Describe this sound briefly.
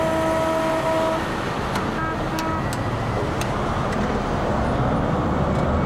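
Giant mining haul truck's diesel engine idling.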